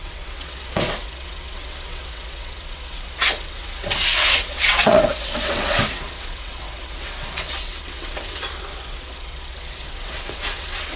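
Intermittent handling of old black leather jackboots during oiling: a cloth rubbing on the leather, a few small clicks, and one sharp knock just before five seconds in, with quiet room tone between.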